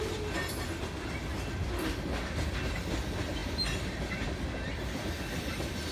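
Freight cars of a passing BNSF manifest train rolling by: a steady rumble of steel wheels on rail with clicks at irregular intervals as the wheels cross the rail joints.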